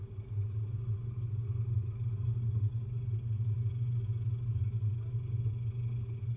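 Mercury 80 hp outboard motor running steadily while the rigid inflatable boat is under way, a constant low rumble with faint steady whining tones above it.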